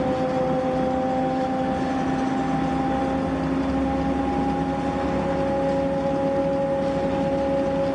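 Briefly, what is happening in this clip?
Inside a Volvo B7RLE single-deck bus under way: its 7-litre six-cylinder diesel and ZF automatic gearbox running steadily, with a whine held at a near-constant pitch that shifts slightly a few times, over low road rumble.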